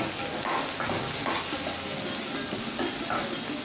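Chopped baby corn, tomato and onion sautéing in hot oil in a non-stick kadai: a steady sizzle, with a spatula scraping and knocking against the pan about six times as the vegetables are stirred.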